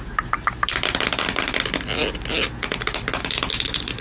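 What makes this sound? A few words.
makeup tube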